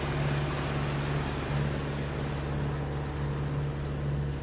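Catamaran's engine running steadily under way, a constant low drone, with water rushing along the hull.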